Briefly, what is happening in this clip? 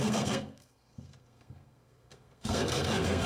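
Hand drywall saw cutting through gypsum drywall with quick back-and-forth strokes.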